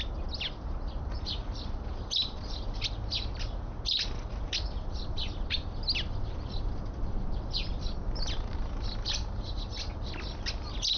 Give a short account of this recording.
tree sparrow soundscape ... SASS ... flock of birds in bushes near the reception area of RSPB Bempton Cliffs ... upto 40 birds at any one time ... bird calls from ... jackdaw ... blackbird ... crow ... herring gull ... goldfinch ... robin ... blue tit ... magpie ... pheasant ... dunnock ... pied wagtail ...